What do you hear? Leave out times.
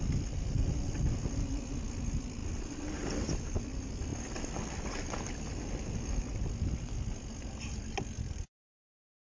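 Ransom mountain bike running fast along a dirt trail: tyre rumble and wind buffeting the camera microphone, with a few sharp knocks and rattles from the bike over bumps.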